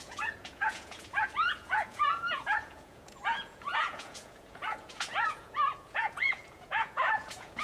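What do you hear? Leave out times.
Andalusian podencos giving tongue: rapid, high-pitched yelping from several dogs at once, overlapping.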